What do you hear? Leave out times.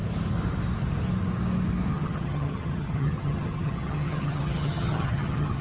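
Busy street traffic.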